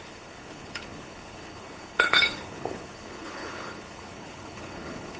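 Metal clinks from motorcycle brake caliper parts and tools being handled: a few light clicks, and a quick cluster of ringing clinks about two seconds in.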